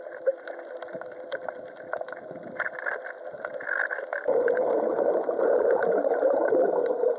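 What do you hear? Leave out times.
Muffled underwater sound through a waterproof camera housing: water sloshing and gurgling with scattered sharp clicks.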